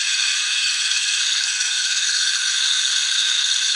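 Hurricane ball toy (two balls glued together) spinning fast on a glass mirror, making a steady high-pitched whir.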